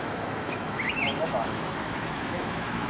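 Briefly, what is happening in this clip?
Steady high-pitched insect chorus.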